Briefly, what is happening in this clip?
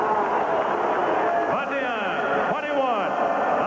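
Large stadium crowd of spectators, a steady dense babble of many voices.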